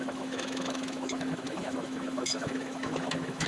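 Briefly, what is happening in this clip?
Hand tools clinking and knocking on steel brake and wheel hardware, many irregular sharp clicks, over a steady low hum.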